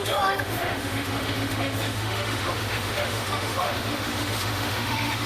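A crowd of photographers talking and shouting over one another, with a steady low hum underneath.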